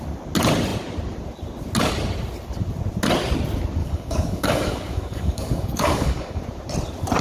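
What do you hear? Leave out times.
Honour guards' boot heels striking the pavement in a slow, measured ceremonial march.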